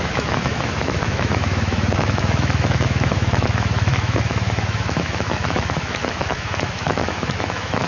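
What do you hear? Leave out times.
Steady rain falling through tree leaves, a dense even hiss of drops.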